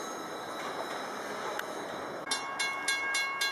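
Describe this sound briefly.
Freight cars rolling slowly along the rails.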